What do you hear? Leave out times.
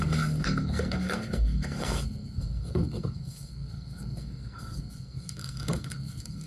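A plastic skincare cream jar being slid out of its paperboard box and handled.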